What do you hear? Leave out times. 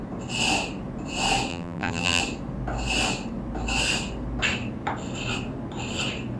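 Steel pincer's cutting jaw being sharpened on a wet sharpening stone.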